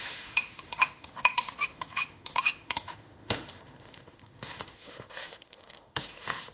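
A metal spoon clinks and scrapes against a ceramic bowl and a stainless steel pot as soaked small tapioca pearls are scraped in and stirred. The clinks come in a quick, irregular series of sharp, ringing knocks.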